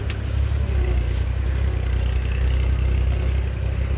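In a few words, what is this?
slingshot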